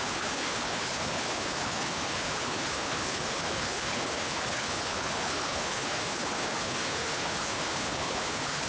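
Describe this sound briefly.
Steady rush of a mountain waterfall and the water running over the boulders of the stream below it.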